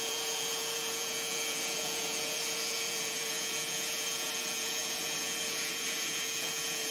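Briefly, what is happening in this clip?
Einhell TE-VC 18/10 Li cordless wet and dry vacuum cleaner switched on.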